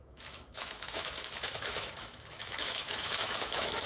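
Thin plastic packaging bag crinkling and crackling in the hands as it is worked open, starting about a second in and going on steadily after a brief first rustle.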